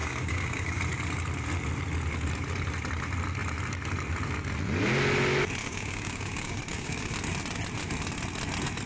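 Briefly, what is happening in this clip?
Competition drag car engines, loud throughout.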